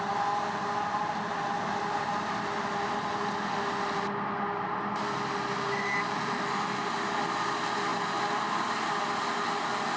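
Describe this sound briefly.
Forage harvester running under load, chopping standing corn and blowing silage into a silage truck, mixed with the truck's diesel engine: a steady, loud machine drone.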